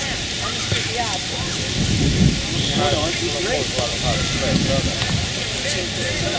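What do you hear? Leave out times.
Distant voices of players and spectators calling out across an open soccer field, over a low rumbling background noise.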